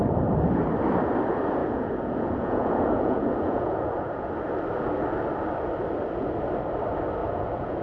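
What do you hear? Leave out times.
Wind rushing over a handheld action camera's microphone in paragliding flight.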